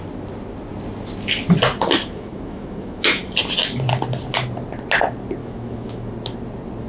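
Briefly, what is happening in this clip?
Crinkling plastic packaging being handled.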